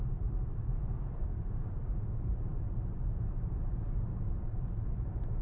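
Steady low rumble of road and engine noise inside a car's cabin while driving on a highway.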